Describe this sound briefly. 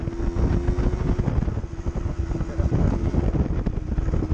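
Suzuki TSR dirt bike engine running under way.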